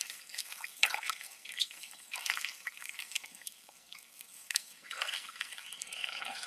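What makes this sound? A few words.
water splashing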